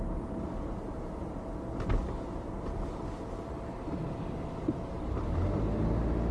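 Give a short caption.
Car engine and tyre noise while driving on a city street.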